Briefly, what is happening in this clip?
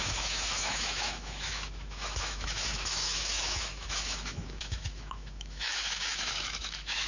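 Popping-candy packet crinkled, rubbed and torn open close to the microphone, in repeated bursts of loud rustling over a steady low hum.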